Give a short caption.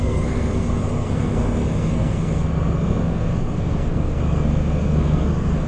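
A Volvo B7TL double-decker bus's rear-mounted six-cylinder diesel running under way, heard from inside the upper deck as a heavy low rumble.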